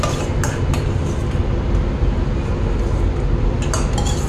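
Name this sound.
utensils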